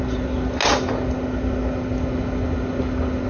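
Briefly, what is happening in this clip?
Steady low hum of a running mini fridge.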